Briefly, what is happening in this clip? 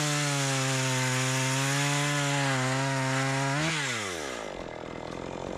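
Chainsaw cutting oak limbs, its engine revving up and dropping back again and again.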